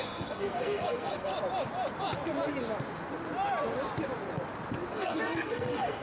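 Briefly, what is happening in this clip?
Amateur football match on an artificial pitch: players calling out, with repeated sharp thuds of the ball being kicked.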